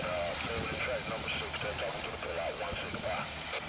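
Freight cars rolling slowly on the rails as the rear of the train moves away, a steady low rumble.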